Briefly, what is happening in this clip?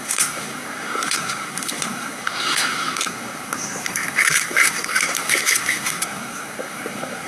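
Pressure flaking a grey stone flake with a pointed flaker against a leather hand pad.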